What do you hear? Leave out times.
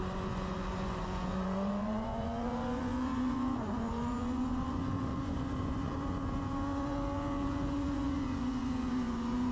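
BMW S1000RR's inline-four engine heard from on board at track speed under heavy wind rush.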